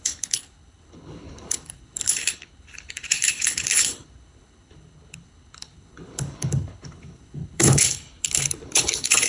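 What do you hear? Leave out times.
Links of a heavy-gauge silver curb chain clicking and chinking against each other as the vise-clamped chain is twisted by hand and with locking pliers. Several bursts of quick metallic clicks with quiet gaps between.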